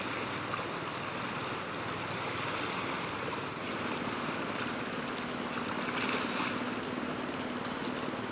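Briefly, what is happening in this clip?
Fast-flowing, flood-swollen river rushing steadily, with wind buffeting the microphone.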